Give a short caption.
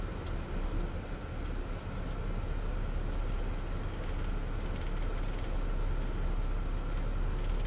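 Snow-plow truck heard from inside its cab while driving: a steady engine and road rumble with a faint steady whine.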